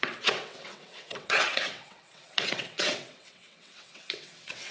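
Paper crinkling and rustling in the hands in a run of short, sharp crackles, loudest about one and a half seconds in and again near three seconds, as a sheet is folded into a makeshift funnel for pouring engine oil.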